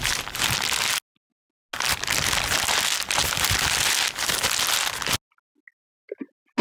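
Fresh basil leaves being plucked from their stems and dropped into a blender jar: crinkly rustling and tearing in two stretches. A single knock near the end as the lid goes onto the jar.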